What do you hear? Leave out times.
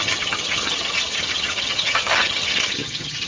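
Breaded pork cutlets deep-frying in hot oil.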